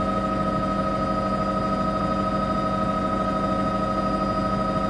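News helicopter cabin noise: a steady drone of engine and rotor with several constant tones, heard through the crew intercom.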